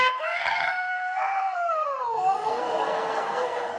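A man's voice in a long, drawn-out cry whose pitch slides down partway through, turning rough and breathy in the second half.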